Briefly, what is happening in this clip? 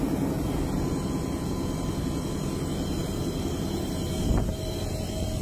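Diesel locomotive running with a steady low rumble, heard from its cab.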